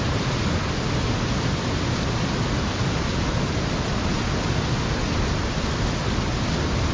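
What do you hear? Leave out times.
Loud, steady rush of a waterfall pouring over rocks in a stream.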